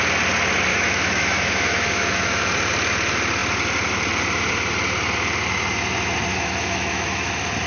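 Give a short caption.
KS straw reaper, driven by a New Holland 3630 tractor, running steadily under load as it cuts stubble and blows straw through its chute into a trailer: tractor engine and reaper machinery together in one continuous loud sound.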